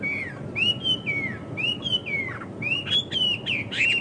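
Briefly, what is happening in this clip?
Blackbirds chattering in a dense run of quick, sharp calls over a steady low background rumble.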